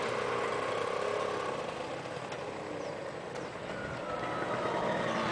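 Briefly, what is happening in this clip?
Two-stroke scooter engine revving as the scooter rides off, its pitch rising and falling a few times over a steady engine noise.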